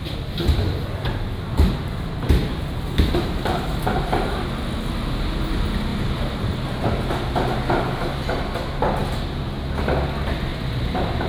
伸港公有零售市場, Shengang Township - Walking in the indoor market
Walking in the indoor market, Traffic sound, Vendors
Shengang Township, Changhua County, Taiwan, 15 February 2017, 09:48